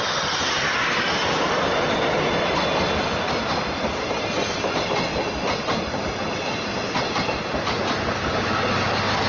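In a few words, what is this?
steam train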